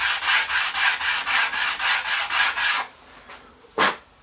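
A small wooden block rubbed back and forth by hand on flat sandpaper, about four strokes a second, for a light sanding of its freshly routed vent grooves. The strokes stop a little over two and a half seconds in, and one short sharp knock follows about a second later.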